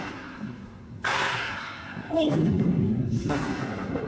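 Sharp cracks of a bat hitting a pitched baseball, ringing in a large indoor hall: one about a second in and another near the end, with a voice calling out in between.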